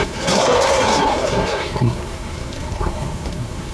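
Water splashing and running, starting about half a second in and trailing off after a couple of seconds.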